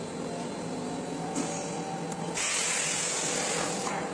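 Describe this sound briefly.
Steady machine noise, a hiss with a faint hum. It is broken by louder bursts of hiss.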